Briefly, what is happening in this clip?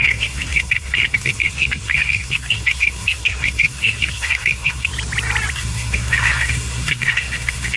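Common quail calling.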